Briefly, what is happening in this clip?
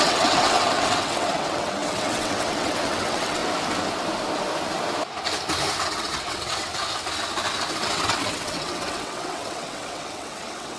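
LEGO Horizon Express train running on plastic track: a steady electric-motor whir with wheel rumble, rising and falling as it passes.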